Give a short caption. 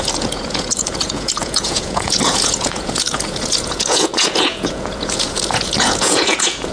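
Close-miked crackling of raw prawn shell and wet squishing of the flesh as gloved hands peel it apart, with the plastic gloves rustling.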